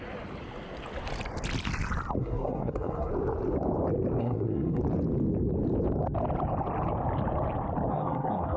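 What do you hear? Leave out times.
Creek water rushing over rocks and a small cascade, heard through a camera dipped in and out of the water. The sound is a dense, muffled rush most of the time.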